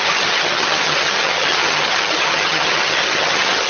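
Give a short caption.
Small mountain stream rushing and splashing down over rocks in a steady wash of water noise.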